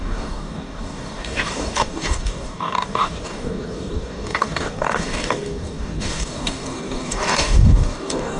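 Hammock fabric and rope being handled: scattered faint rustles and clicks. Near the end come a sharp click and two low thumps as the hammock takes a person's weight.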